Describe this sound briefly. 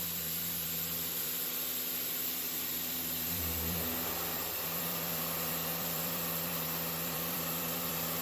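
Vertical CNC turning lathe running.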